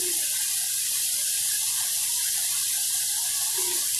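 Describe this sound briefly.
Saba banana cheese balls deep-frying in hot oil in a pan, with a steady high sizzle throughout.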